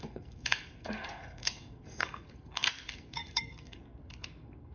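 Snow crab leg shells cracking and snapping as they are broken apart by hand: a string of sharp cracks about a second apart, with a quick run of small snaps about three and a half seconds in.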